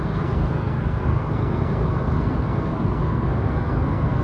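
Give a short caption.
Steady engine hum and road noise from a vehicle driving at an even speed, heard from on board.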